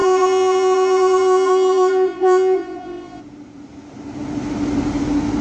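Electric locomotive's air horn sounding one long steady blast, cut off about one and a half seconds in, then a short second blast: the departure signal. A steady even noise builds up a couple of seconds later.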